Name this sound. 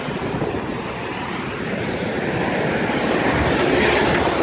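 traffic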